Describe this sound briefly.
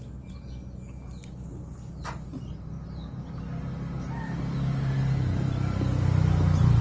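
A road vehicle passing by.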